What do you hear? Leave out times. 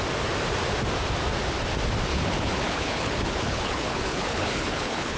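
Hurricane-force wind and driving rain rushing steadily.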